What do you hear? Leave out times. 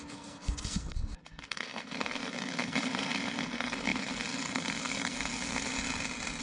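Electric arc welding on the lawnmower's steel deck, a steady crackling hiss as a patch plate is welded over the torn wheel mount.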